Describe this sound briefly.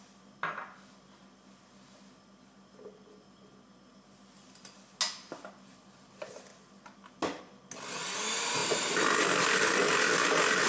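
Electric hand mixer creaming butter and powdered sugar in a bowl.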